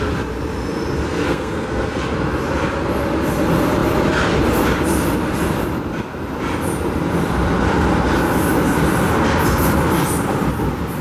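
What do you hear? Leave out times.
São Paulo Metro Fleet K train running on elevated track: a steady rumble of wheels on rail that swells and eases as it passes.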